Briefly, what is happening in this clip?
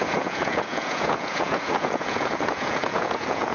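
Loud, steady road noise of vehicles on the move, with wind buffeting the microphone.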